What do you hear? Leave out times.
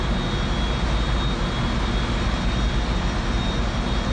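Steady low rumble with wind buffeting the microphone on the open deck of a ship, a faint high whine running through it.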